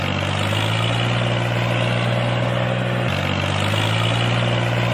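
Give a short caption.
Small motor of a DIY mini tractor running, in stretches that start and stop abruptly. Its low hum shifts in pitch a couple of times.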